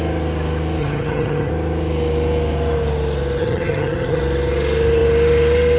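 Tank driving past, its engine running with a steady low drone and a whine that wavers in pitch and grows louder about four and a half seconds in.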